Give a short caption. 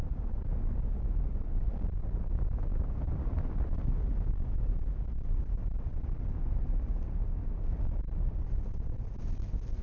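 Airflow from paraglider flight buffeting the camera's microphone: loud, steady wind noise, mostly low-pitched.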